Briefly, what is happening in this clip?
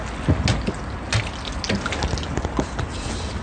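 Small irregular splashes and drips of water as a hooked crucian carp is played at the surface and drawn into a landing net.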